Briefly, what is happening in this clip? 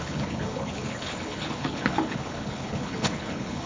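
Common marmoset on a person's shoulder: faint, high, thin whistling calls and scattered small clicks and taps.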